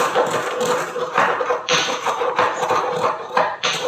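Stone pestle crushing roasted fenugreek seeds in a small stone mortar: gritty grinding and scraping, broken by several sharp knocks of stone on stone.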